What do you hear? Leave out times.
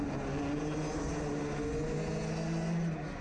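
Rotax DD2 racing kart's 125 cc two-stroke engine running at race revs, its pitch holding.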